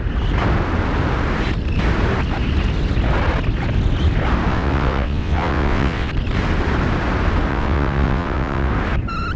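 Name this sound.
RC airplane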